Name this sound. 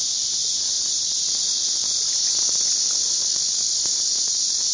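insects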